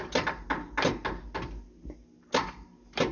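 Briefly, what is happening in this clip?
Hammer knocking on a tractor's starter motor: about fifteen sharp, irregular metal knocks.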